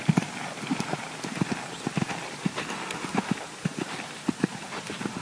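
Hoofbeats of a ridden horse cantering on sand arena footing: a steady run of dull thuds, the heaviest right at the start.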